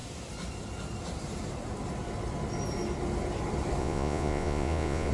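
Heritage diesel locomotives, Victorian Railways T class T364 and an S class, rolling slowly past: a low engine rumble with a faint steady hum, growing steadily louder as the locomotives draw near.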